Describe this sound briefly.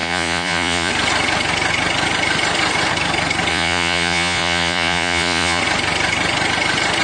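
Steady engine running at idle, a continuous rattly mechanical drone that keeps the same pace throughout.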